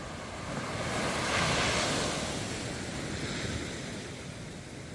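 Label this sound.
ocean waves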